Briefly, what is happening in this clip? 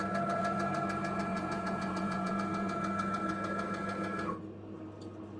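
Stepper motors of a 3040 desktop CNC router whining steadily as the gantry makes a fast move across to the tool height setter.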